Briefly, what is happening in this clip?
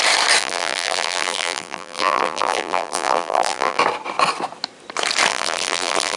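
A cardboard toy box being opened by hand, starting with a few faint clicks and taps. Bursts of scraping, tearing and rustling follow and grow louder.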